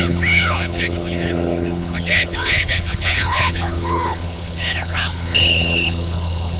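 Distant voices of players and spectators calling out across a soccer field, many short rising-and-falling shouts, over a steady low hum. A short, flat, high whistle-like tone sounds about five seconds in.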